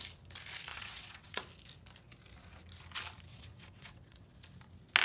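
Plastic bingo chips clattering and rattling as they are tipped out of plastic baskets onto a tabletop, with a louder, longer clatter near the end.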